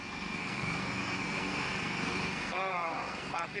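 AgustaWestland AW189 helicopter running on the ground with its main rotor turning: a steady turbine whine over a fast, even beat from the rotor.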